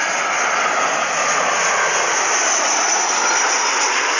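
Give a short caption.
Engines of a fixed-wing aircraft passing the airfield, with a high whine.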